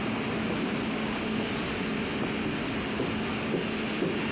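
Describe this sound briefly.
Aircraft engine noise on the flight line: a steady rush with a low, even hum underneath.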